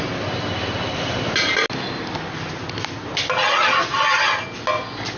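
Metal kitchenware clinking and clattering: an aluminium pot lid and a metal spatula knocking against cookware, a few sharp ringing clinks, then about a second of rattling and scraping in a pan about three and a half seconds in.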